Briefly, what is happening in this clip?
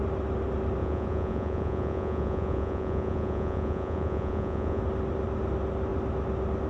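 Class 43 HST power car's diesel engine idling steadily, a high steady whine over the engine's running.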